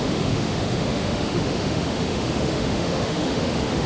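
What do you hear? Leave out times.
Steady rush of a waterfall, its water running high and overflowing after heavy rain.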